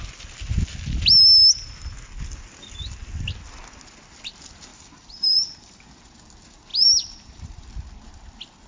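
Shepherd's whistle commands to a working sheepdog: a long, loud high whistle about a second in, then a string of shorter whistles a second or two apart, some sliding up or dropping in pitch.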